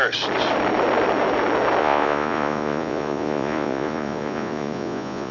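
Atomic bomb detonation on an old film soundtrack: a long, noisy blast that swells about half a second in and slowly dies away, over steady soundtrack hiss.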